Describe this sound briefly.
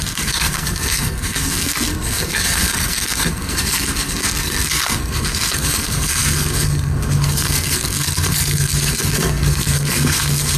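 Plastic wrapping crinkling and tearing as metal hitch stabilizer brackets are unwrapped by hand, with scattered light clicks and knocks of the metal parts.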